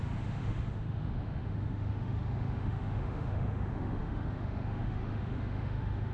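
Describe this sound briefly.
Steady road and engine noise of a car driving through busy city traffic.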